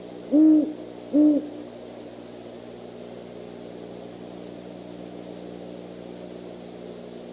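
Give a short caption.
Great horned owls hooting back and forth: bouts of short, deep hoots with long gaps between them.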